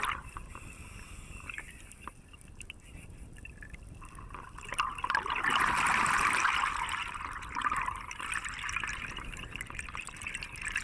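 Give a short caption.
Underwater scuba sound as picked up by a camera.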